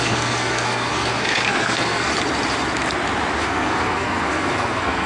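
Steady outdoor background noise with a low hum that fades after about a second, and a few light clicks about one and a half seconds in as the fishing rod and reel are handled.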